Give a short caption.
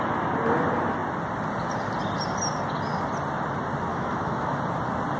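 Outdoor station ambience.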